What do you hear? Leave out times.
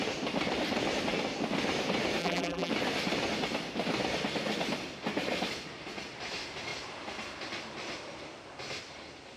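Container freight train rolling past: the wagons' wheels rumble and clatter over the rail joints in a quick, steady run of clicks.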